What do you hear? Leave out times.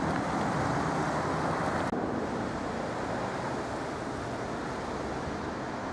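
Street traffic noise, a steady rush of city cars.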